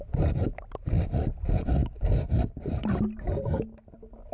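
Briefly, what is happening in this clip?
Underwater sound of hands working a submerged tree snag in a river.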